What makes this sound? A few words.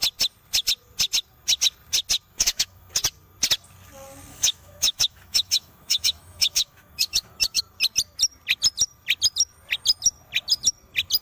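shrike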